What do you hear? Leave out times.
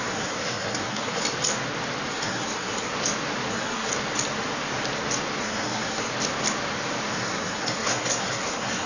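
Black cat sucking on a person's skin.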